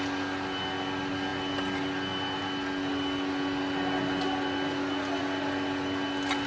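Steady hum of a running appliance motor with one strong steady tone, and a few faint clicks over it.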